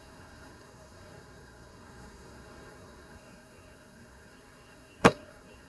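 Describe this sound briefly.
Two sharp knocks of something being handled close to the microphone.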